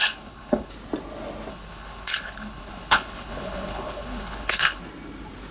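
Light clicks and clinks of a small glass bowl and a china plate, about half a dozen short taps with quiet between, as chopped gherkin is picked out with the fingers and scattered on the plate.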